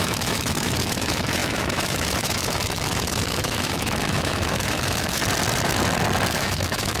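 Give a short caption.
Bajaj Pulsar 150 single-cylinder motorcycle cruising steadily at about 75 km/h: an unbroken rush of wind and engine noise with no changes in pace.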